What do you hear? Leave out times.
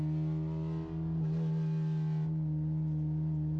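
K24-swapped Acura Integra's four-cylinder engine running hard at high revs, heard from inside the cabin. Its pitch stays fairly level with a few brief dips and rises.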